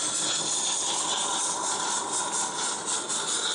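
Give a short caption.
Roundhouse 'Karen' 16 mm-scale live-steam locomotive passing close with rapid, even exhaust beats over a steady steam hiss, its wagons clicking over the track.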